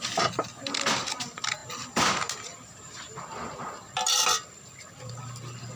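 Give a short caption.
Thin tin-can sheet metal being handled and snipped with scissors.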